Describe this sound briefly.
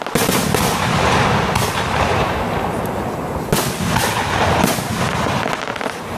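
Aerial fireworks shells bursting again and again, with crackling.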